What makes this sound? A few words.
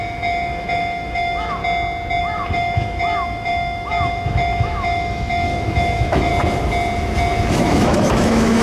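crossing bell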